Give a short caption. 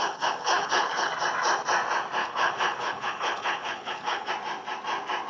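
Model steam locomotive's Loksound 5 sound decoder playing steam exhaust chuffs through its onboard speaker, a fast, even beat as the Hornby Q1 runs under power.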